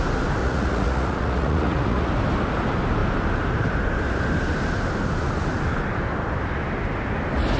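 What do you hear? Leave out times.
Wind and rough sea heard from a ship.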